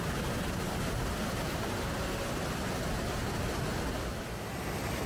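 Steady rushing of the Sychryd stream's waterfall cascades pouring over boulders, with a slight dip about four and a half seconds in.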